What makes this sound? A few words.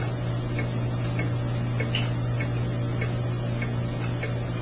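hum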